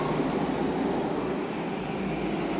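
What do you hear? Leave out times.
Several go-karts running laps of an indoor track, a continuous drone that swells and eases as karts pass.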